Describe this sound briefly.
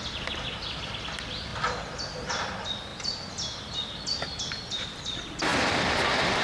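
A fire engine driving away down a dirt track.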